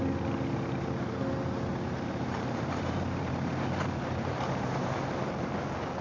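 2004 Harley-Davidson Fat Boy's V-twin engine running steadily at cruising speed, with wind and road noise rushing past the microphone.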